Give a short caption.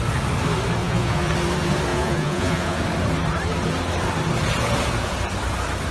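Small waves lapping in shallow water at a beach, over a steady low rumble, with faint distant voices.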